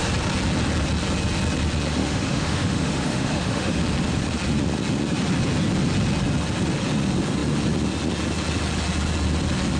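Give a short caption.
Multirotor drone's motors and propellers running steadily in flight: an even, loud buzz with a faint high whine.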